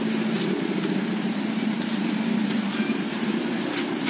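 Steady low mechanical hum, even in level throughout, with a faint tick about half a second in.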